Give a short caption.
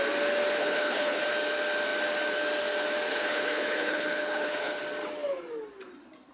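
Shark Rotator Powered Lift-Away vacuum in canister mode.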